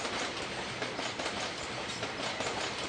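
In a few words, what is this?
freight train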